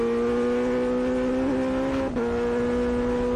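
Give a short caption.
Kawasaki Ninja H2's supercharged inline-four through a Vandemon titanium full-system exhaust with the baffle out, pulling along the road. Its note rises gently in each gear and dips at each of about four gear changes.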